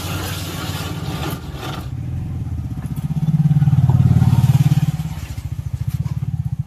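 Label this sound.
ice shaver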